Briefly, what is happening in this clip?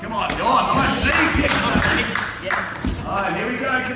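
Punches and kicks hitting handheld foam strike pads.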